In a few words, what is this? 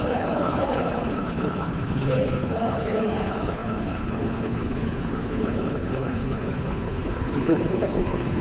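drone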